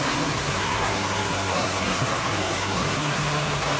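Machinery running steadily: a low, even hum over a constant hiss, with a slight shift in the hum's pitch about two seconds in.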